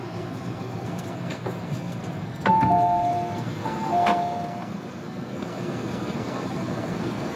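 MTR M-Train door chime: a two-note falling ding-dong sounded twice as the car doors open, over the steady hum of the train.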